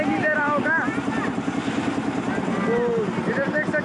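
A motor engine running steadily nearby with a fast, even throb, with people's voices over it.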